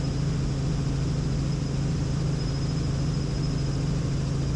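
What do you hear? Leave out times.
Helicopter in flight: a steady drone of engine and rotor that holds level without change, with a faint high whine above it.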